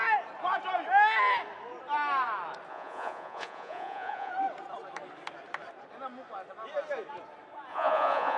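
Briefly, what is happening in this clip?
Several voices shouting and calling out in loud, sharply rising and falling cries.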